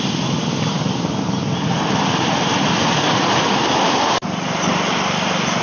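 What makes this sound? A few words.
waves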